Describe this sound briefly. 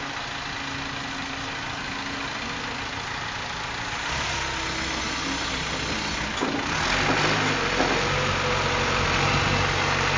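Hyster forklift engine working a Kaup bale clamp, revving up and down several times as the clamp and mast lift a load of pulp bales.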